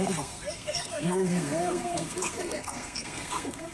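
People talking, several short stretches of speech, with a few faint high chirps and light clicks behind them.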